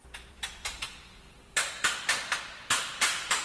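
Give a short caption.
Hammer blows on aircraft metal. A few light taps come first.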